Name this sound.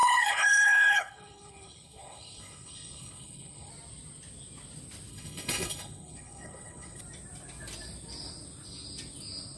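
rooster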